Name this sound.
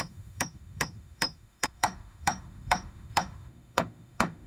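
hammer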